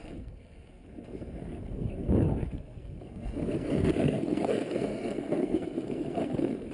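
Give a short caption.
Snowboard sliding and carving through powder snow, a low rushing hiss that swells and eases with the turns, with wind on the microphone.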